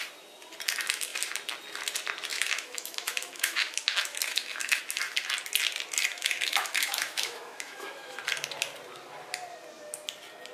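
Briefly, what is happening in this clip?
Plastic toy wrapper crinkling and crackling in runs under fingers that are struggling to tear it open, with short pauses between the runs.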